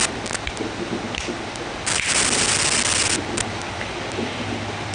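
Hiss and crackle of electrical interference in a Rode VideoMic GO's audio on a Canon 80D, with a few sharp clicks and stretches of louder hiss. The mic cable is wrapped in aluminum foil as a makeshift shield against radio noise from a nearby phone's Wi-Fi.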